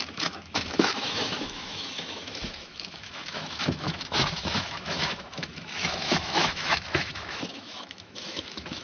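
Window covers being handled and pressed tight against a minivan's windows. The material crinkles and rustles in an irregular run of crackles and scrapes.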